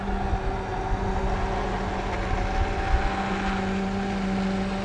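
Hand-held electric immersion blender running steadily while puréeing cooked tomatoes and vegetables in a pot: a constant motor hum that holds one pitch throughout.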